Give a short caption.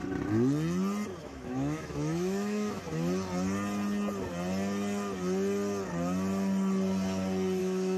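Custom racing lawnmower's 488 two-stroke twin engine revving hard and repeatedly, the pitch sweeping up under throttle and dropping as it backs off.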